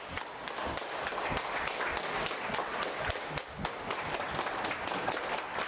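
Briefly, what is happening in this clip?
A group of people clapping their hands, many quick claps overlapping, with crowd voices mixed in.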